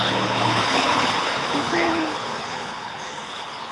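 Road traffic: a passing vehicle's rush of tyre and engine noise, loudest in the first two seconds and then fading away.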